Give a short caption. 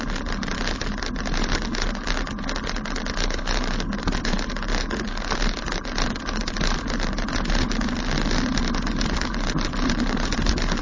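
Bicycle rolling over a bumpy grass path: a steady rumble of tyres with a dense, irregular rattle of the bike and camera mount.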